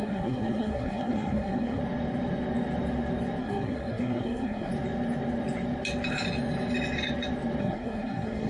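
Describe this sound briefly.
A spoon clinking against a ceramic dish while a cat is spoon-fed.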